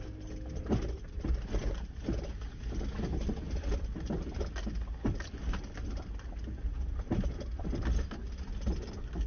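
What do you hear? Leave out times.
Inside the cabin of a lifted 2001 Honda CR-V driving slowly over a rough dirt track: a steady low engine and drivetrain rumble with frequent knocks and rattles from the bumps.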